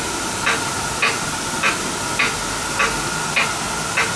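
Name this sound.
ticking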